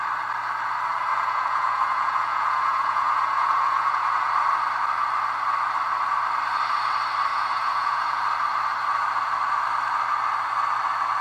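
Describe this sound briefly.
Sound decoder of a Roco HO-scale M62 diesel locomotive playing through its small speaker.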